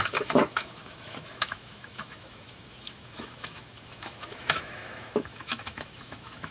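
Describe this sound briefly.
Scattered light clicks and taps as a cassette player's circuit board and plastic case are handled and pressed together, over a steady high-pitched background tone.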